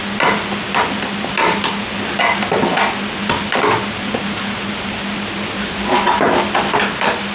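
Irregular clicks and taps of a clear plastic packaging box being handled and tilted, with a faint steady hum underneath.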